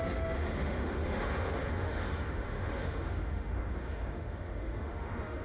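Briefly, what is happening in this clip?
Boeing 777-300ER's twin GE90 turbofans at take-off thrust as the jet climbs out and passes overhead.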